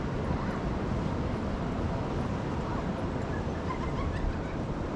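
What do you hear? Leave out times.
Steady rush of ocean surf.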